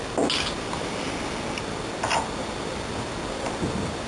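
Small metallic clicks and taps of lock picks working inside a TESA T60 euro-profile brass lock cylinder: a sharp cluster about half a second in, a softer one about two seconds in and a faint tick near the end, over a steady low hiss.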